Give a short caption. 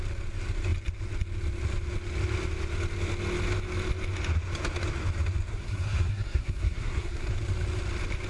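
Honda single-cylinder four-stroke box-stock kart engine running at racing speed, its pitch rising and falling with the throttle through the corners, heard from the kart itself with heavy low rumble from the onboard microphone.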